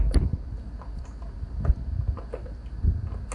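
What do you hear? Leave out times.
Shiba Inu puppy chewing and gnawing on a spiky rubber ball: irregular clicks and soft thumps.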